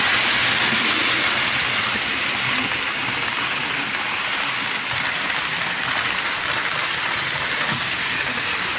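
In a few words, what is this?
model train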